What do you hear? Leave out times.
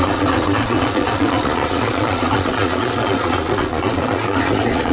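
Electric meat grinder running steadily with a constant deep motor hum, grinding soft ice cream bars through its cutting plate.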